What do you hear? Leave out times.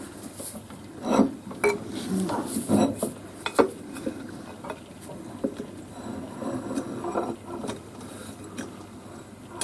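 Steel tubing being handled at a press.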